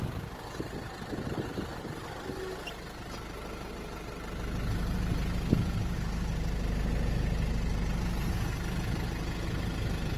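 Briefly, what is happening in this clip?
Isuzu Bighorn's 2.8-litre 4BJ1-T turbo-diesel engine idling steadily, heard from inside the cab, with scattered clicks and knocks from handling in the cab.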